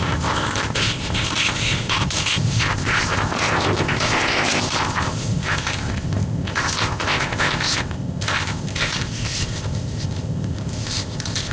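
Scissors snipping along the edge of a magazine poster in irregular cuts, with the paper rustling and crinkling as it is handled.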